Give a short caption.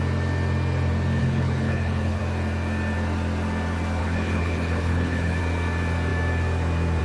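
A 1960 Hoover Convertible Model 31 upright vacuum cleaner running steadily while vacuuming: a deep motor-and-fan hum with a thin, steady high whine above it. The lower hum shifts slightly now and then.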